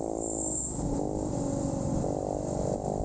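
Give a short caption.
Honda Win 100's single-cylinder four-stroke engine running as the motorcycle is ridden, its pitch falling and rising several times as the revs change.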